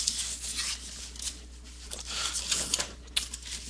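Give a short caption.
Cardboard scraping and rubbing as hobby boxes are slid and lifted inside a cardboard shipping case, in a few short scuffing bursts.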